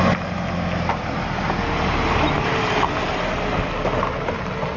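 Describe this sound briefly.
A vehicle engine running as the vehicle drives along an unpaved forest road, with road and tyre noise.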